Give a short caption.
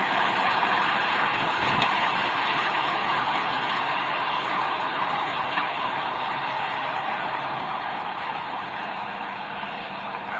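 Aebi TT270 slope mower's engine and its Alamo flail mower running steadily while cutting tall grass.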